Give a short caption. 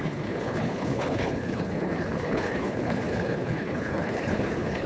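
An R160 New York subway train runs into an elevated station, its wheels clattering over rail joints, with a steady high squeal over the rumble.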